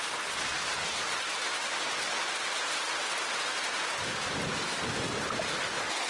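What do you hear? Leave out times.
Heavy rainstorm: dense, loud rain hiss.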